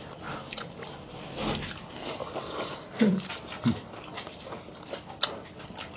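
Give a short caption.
Mouth sounds of several people eating by hand: close chewing, lip smacks and small clicks.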